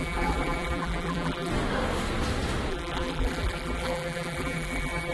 南台路197號, Sanmin Dist., Kaohsiung City - Hostel in a small alley
Hostel in a small alley, Traffic sound, Finish cleaning, Pumping motor noise
Kaohsiung City, Taiwan, 8 May 2018